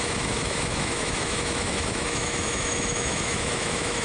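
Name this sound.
magnetic drill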